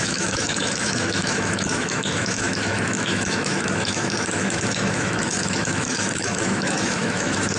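Samosas deep-frying in a pan of hot oil: steady sizzling thick with fast crackling, and a few louder pops.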